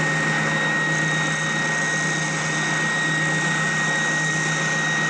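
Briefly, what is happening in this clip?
Benchtop spindle sander running steadily with a high whine while a wooden plaque is sanded against its spinning drum.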